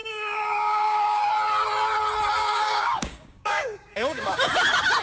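A long, steady, high-pitched cry held for about three seconds, ending in a downward glide, followed by several shorter wavering cries.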